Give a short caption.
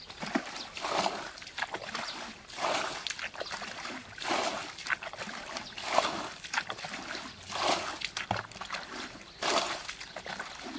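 Muddy water being bailed out of a shallow pool with a plastic bucket.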